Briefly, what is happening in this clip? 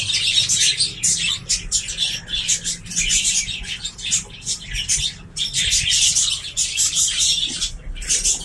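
Parrot nestlings cheeping continuously in a dense, high-pitched chatter, with small clicks and scrapes.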